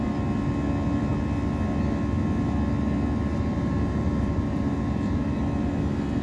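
Airliner cabin noise during the climb after take-off: steady engine and airflow noise heard through the cabin, mostly low, with a few constant hums.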